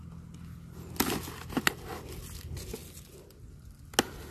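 Crinkling rustle of a bag being handled, with a few sharp crackling clicks over a low steady hum.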